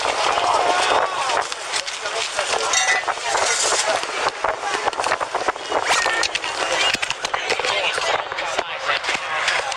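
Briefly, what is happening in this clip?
Body-worn camera rubbing and knocking as the wearer moves quickly on foot: a dense run of footsteps, gear rattle and clothing brushing the microphone, with indistinct voices of people around.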